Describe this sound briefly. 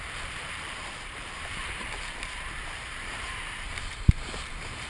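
Water rushing and spraying under a kiteboard planing across the sea, with wind buffeting the camera's microphone as a steady hiss and rumble.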